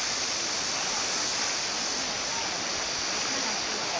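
Shallow rocky stream running over stones: a steady, even rush of water with a bright hiss.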